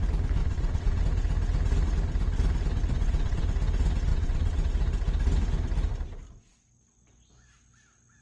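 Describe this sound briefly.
A 1968cc air-cooled VW flat-four engine running steadily.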